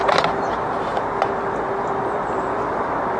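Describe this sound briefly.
Metal Trangia camping pots, pan and lids knocking and clinking lightly as they are handled in a plastic storage box.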